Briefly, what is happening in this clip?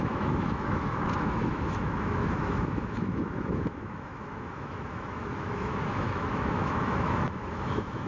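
Union Pacific freight train of empty flatcars rolling past, a steady rumble of wheels on rail.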